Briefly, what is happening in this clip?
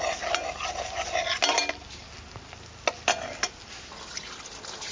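Food frying in a pan.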